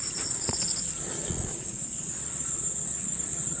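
A steady, high-pitched chorus of crickets trilling without a break.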